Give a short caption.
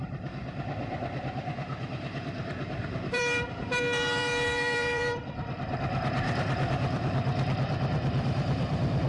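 Twin WDM 3D ALCO diesel locomotives hauling an express, their engines chugging and growing steadily louder as they approach.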